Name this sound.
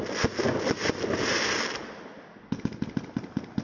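fireworks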